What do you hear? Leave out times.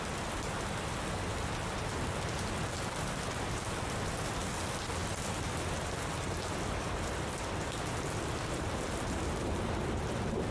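Steady rain falling, with thunder.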